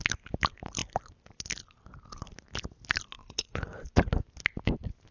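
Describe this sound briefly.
Wet mouth sounds of ASMR ear eating.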